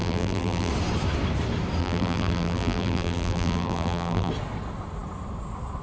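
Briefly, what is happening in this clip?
Freight train of covered box wagons rolling past close by.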